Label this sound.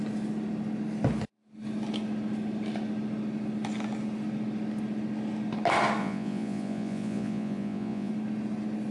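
appliance hum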